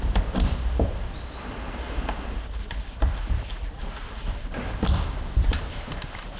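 Snap-off utility knife blade scoring grooves into dry cane: scattered small scrapes and clicks, with two sharper clicks, one a little under half a second in and one about four and a half seconds in.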